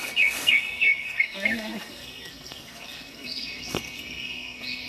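Birds singing: a quick run of four loud chirps, then scattered arching chirped notes, over a steady high insect drone.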